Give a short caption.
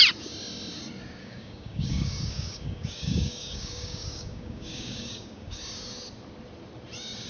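High-pitched animal calls: many short hissy squeaks, and clusters of three or four quick, steeply falling whistle-like calls, repeated on and off.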